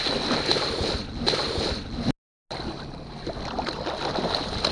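Water splashing and sloshing as a hooked catfish thrashes at the surface beside the boat, most busily in the first couple of seconds, with the sound breaking off for a moment shortly after.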